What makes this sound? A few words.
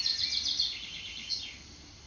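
bird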